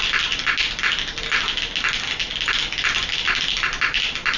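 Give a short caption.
Steady, fast typing on a custom mechanical keyboard with lubed SP-Star Meteor White switches on an aluminium plate, in a case with a polycarbonate bottom and DCS-profile keycaps: a dense run of keystroke clicks.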